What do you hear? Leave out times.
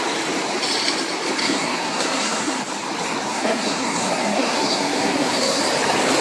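The Urrin River in spate, its swollen brown water rushing steadily after heavy overnight rain.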